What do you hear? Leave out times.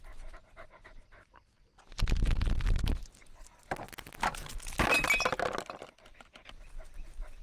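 A dog panting close to the microphone, among rubbing and knocking of the camera it is wearing and a few metallic clinks.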